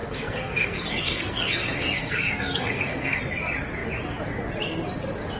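Caged greater green leafbirds (cucak hijau) singing: a dense, fast stream of chirps and whistled notes.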